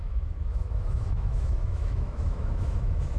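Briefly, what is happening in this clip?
Tatra 815 8x8 truck's diesel engine running under load as the truck crawls over steep sandy terrain, a steady heavy low rumble.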